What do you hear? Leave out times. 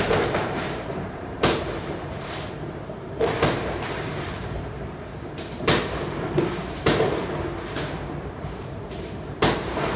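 Fireworks and firecrackers going off: about nine sharp bangs at irregular intervals, each trailing off in an echo, over a low background rumble.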